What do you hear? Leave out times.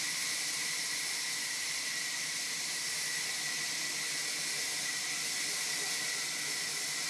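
Band sawmill running as its blade cuts through an East Indian rosewood log: a loud, even, high hiss with a steady whine that does not let up.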